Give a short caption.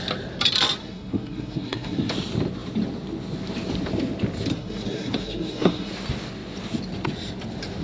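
Handling noises from a mulloway being moved and laid on a fibreglass boat deck: scattered knocks, clinks and scrapes.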